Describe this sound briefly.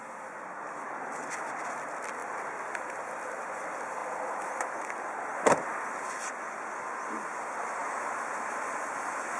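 Toyota Celsior's 1UZ-FE V8 idling steadily, a smooth idle that the seller calls in good condition.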